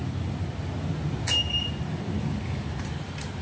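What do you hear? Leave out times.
Kymco KRV 180 scooter's single-cylinder engine idling steadily after a throttle-body and fuel-injector cleaning.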